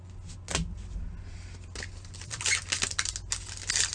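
Trading-card pack wrapper crinkling and cards clicking as they are handled: scattered sharp ticks, thickening into dense crackling from about two and a half seconds in, over a steady low hum.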